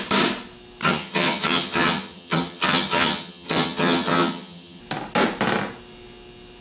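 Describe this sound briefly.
Hammer tapping a Ford 6G alternator's stator down into the front plate, worked around in a circle.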